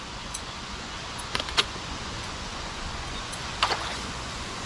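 A hooked tench splashing at the lake surface as it is played on a float rod: short, sharp splashes about one and a half seconds in and again near four seconds, the later one the loudest. Wind rumbles on the microphone underneath.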